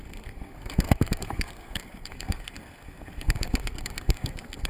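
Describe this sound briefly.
Downhill mountain bike riding fast down a dry dirt trail: tyres running over dirt with a constant clatter of rattles and knocks from the bike over bumps, and wind rumbling on the microphone.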